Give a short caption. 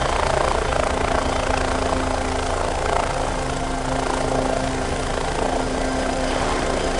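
MBB Bo 105 helicopter running on the ground with its rotor turning: a steady turbine whine over a fast rotor chop.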